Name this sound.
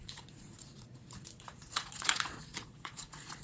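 packaging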